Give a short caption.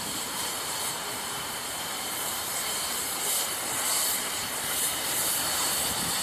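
LNER Peppercorn A1 Pacific steam locomotive 60163 Tornado moving slowly, steam hissing from its open cylinder drain cocks.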